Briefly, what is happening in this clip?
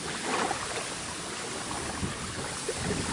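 Wind gusting over the microphone.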